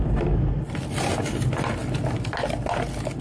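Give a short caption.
Stiff clear plastic blister packaging being pulled and peeled off a toy's cardboard backing card.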